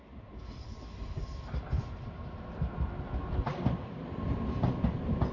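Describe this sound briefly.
Tobu 8000 series electric train (set 8111F) arriving at a station.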